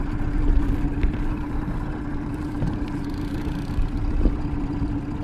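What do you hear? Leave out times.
A boat motor running with a steady, even hum, over a low rumble of wind on the microphone.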